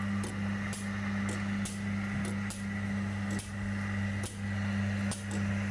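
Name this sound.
tower clock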